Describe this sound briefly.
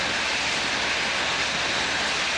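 A rotary bottle-filling machine and its slat-chain conveyor running, a steady, even machine noise with no pauses or changes.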